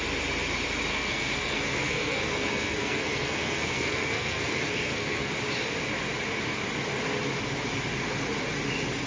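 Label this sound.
diesel locomotive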